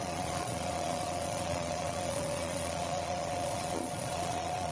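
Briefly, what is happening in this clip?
Polystyrene concrete block production line machinery running: a steady loud hiss with two steady whining tones that break off briefly now and then, and a few faint knocks.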